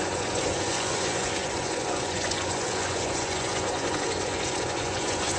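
Chicken and thick masala sizzling in oil in a pan, a steady hiss with faint crackles.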